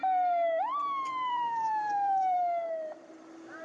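A loud wailing tone like a siren: it rises sharply, then falls steadily in pitch for about two seconds and cuts off. A few short rising-and-falling wails follow near the end.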